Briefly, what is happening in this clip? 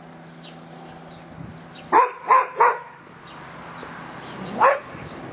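Adult boxer dog barking.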